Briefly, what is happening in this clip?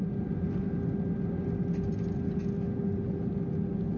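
Cabin noise of a jet airliner rolling out on the runway just after touchdown, with its ground spoilers raised: a loud, steady rumble with a constant droning hum.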